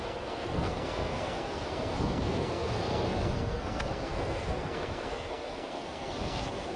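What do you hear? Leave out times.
Sea surf breaking and washing over shoreline boulders, with wind buffeting the microphone.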